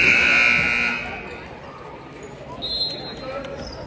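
Gym scoreboard horn sounding once, a loud steady blare lasting about a second, followed about three seconds in by a short, fainter high referee's whistle.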